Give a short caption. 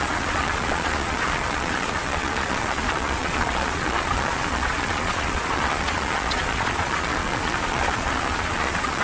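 Fast-flowing floodwater and rain: a steady, unbroken rush of water.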